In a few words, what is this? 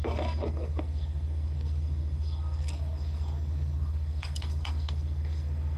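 liquid pouring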